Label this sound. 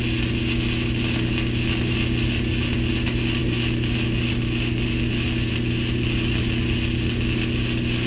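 welder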